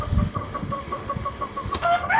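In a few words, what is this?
rooster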